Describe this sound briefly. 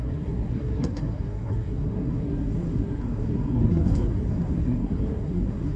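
Steady road and engine noise heard from inside a moving car's cabin.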